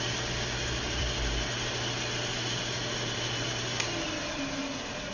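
Heat gun blowing a steady rush of hot air onto a cast-plastic part spinning in a small lathe, with the motor hum under it. About four seconds in there is a click, the hum stops, and a falling whine follows as a motor winds down.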